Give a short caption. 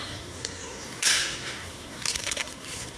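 An axe chopping and splitting pine on a log chopping block.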